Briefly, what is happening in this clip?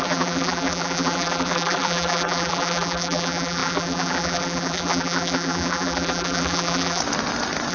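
Rain falling steadily, an even hiss dotted with sharp drop ticks.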